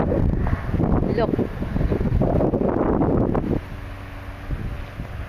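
Wind buffeting the microphone, a loud low rumble that drops away suddenly about three and a half seconds in, with one spoken word over it.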